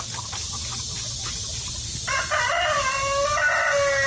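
A rooster crowing once, a drawn-out call of about two seconds that starts about halfway through and holds level before it stops. Before it there is only faint rustling.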